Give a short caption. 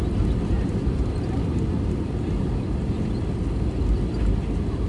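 Cabin noise of an Airbus A320neo rolling down the runway after landing: a loud, steady low rumble of engines and wheels.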